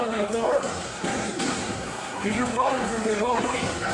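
Men's voices talking and calling out, with dull thuds of boxing gloves landing at close range in a clinch.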